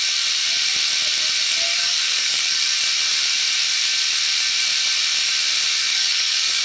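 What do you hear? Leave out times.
Milling machine running with an end mill cutting a slot in 303 stainless steel.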